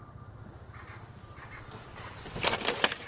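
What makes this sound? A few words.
hedgehog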